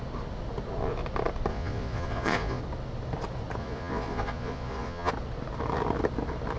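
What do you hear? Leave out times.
A sealed cardboard box of baseball cards being opened by hand: soft rustling of cardboard and packaging with scattered sharp clicks and taps.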